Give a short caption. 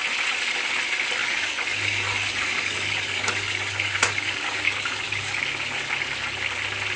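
Chicken pieces deep-frying in a wok of hot oil, a steady hissing sizzle.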